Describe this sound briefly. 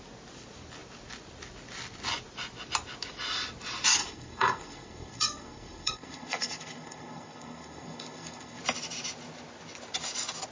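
Chef's knife slicing fresh figs on a wooden cutting board.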